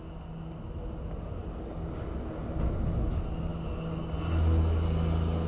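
Noisy ambience of a large, busy hall: a steady low hum under a rumbling wash of noise, with a louder low drone setting in about four and a half seconds in.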